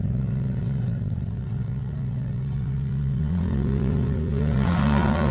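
Side-by-side UTV engine revving as it accelerates for a hill climb. Its pitch rises twice, about three and a half and five seconds in, and it grows louder toward the end.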